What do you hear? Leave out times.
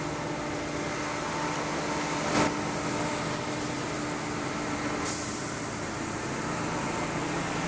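Diesel tractor-trailer trucks passing one after another on a wet road: engines running.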